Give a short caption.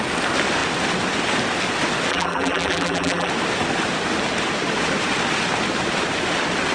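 Hooked rainbow trout thrashing at the water's surface, a steady rush of splashing water.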